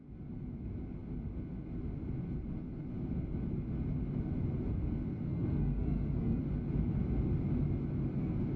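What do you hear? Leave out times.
Jet airliner engine noise heard inside the cabin: a steady low drone with a constant hum.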